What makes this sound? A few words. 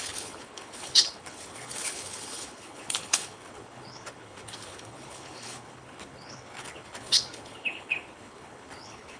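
trapped bird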